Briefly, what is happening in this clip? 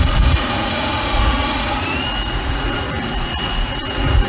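Cordless drill held in a magnetic drill base, running steadily as its bit bores into the steel wall of a gun safe.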